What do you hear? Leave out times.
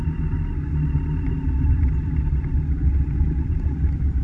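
A vehicle's engine running with heavy wind rumble on the microphone.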